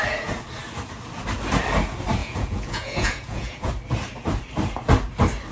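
Irregular soft thumps and rustling of a person getting up and stepping about on a mattress, with the louder thuds about one and a half seconds in and near the end.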